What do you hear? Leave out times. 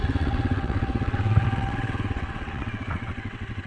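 Suzuki King Quad 750 ATV's single-cylinder engine running.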